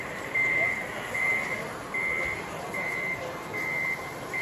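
Reversing alarm of a radio-controlled model truck, a single high beep repeating evenly about every 0.8 seconds, seven beeps in all.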